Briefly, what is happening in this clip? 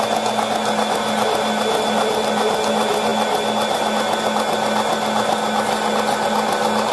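Cuisinart Express Slicer, Shredder and Spiralizer's electric motor running with a steady hum as it spiralizes a zucchini pressed down the upright feed tube.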